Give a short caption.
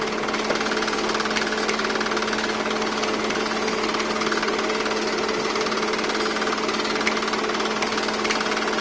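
8mm film projector running: a steady, fast mechanical rattle from the film-advance mechanism over a constant low hum.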